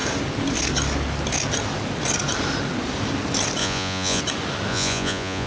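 Large tailor's shears snipping through folded brocade fabric: faint, regular blade closures, a little under one a second.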